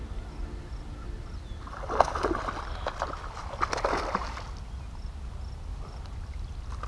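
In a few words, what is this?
fish splashing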